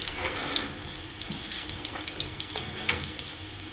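Breadcrumbed breast of lamb frying in rendered meat fat in a pan on the stove: a steady sizzle with scattered small crackles.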